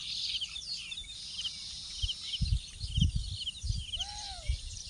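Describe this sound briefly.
Outdoor ambience of insects chirping steadily.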